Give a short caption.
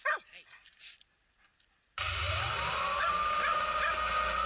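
A dog right beside the drone makes a couple of short whimpering yips, among close knocks and scuffs near the microphone.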